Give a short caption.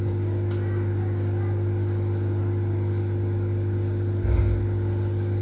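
Steady electric hum of an aquarium pump running.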